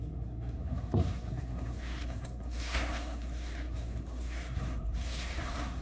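Hands kneading crumbly flour dough in a plastic bowl: irregular rustling and scraping as the dough is pressed and turned, with one sharp thump about half a second in.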